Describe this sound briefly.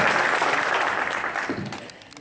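An audience applauding, many people clapping at once.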